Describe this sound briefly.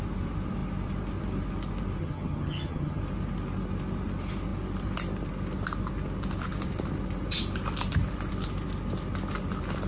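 Thin plastic protective film crinkling as it is peeled off a hard phone case, with small clicks and taps from handling the case.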